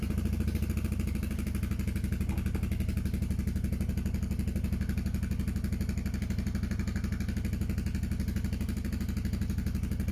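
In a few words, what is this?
motorcycle engine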